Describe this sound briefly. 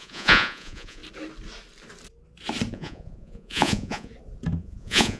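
Kitchen knife cutting vegetables on a plastic cutting board.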